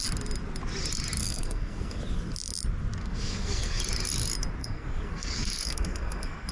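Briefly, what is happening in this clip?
Shimano Stella 2500S spinning reel being cranked in short spells with pauses between, a whirring, clicking rattle as the line is retrieved.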